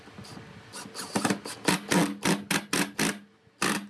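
Cordless drill running in about ten short trigger bursts, starting about a second in, as its bit goes into a pine leg; a last burst comes near the end.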